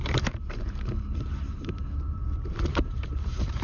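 Helmet camera handled on railway ballast stones: scattered clicks and knocks of stone and camera housing, over a steady low rumble.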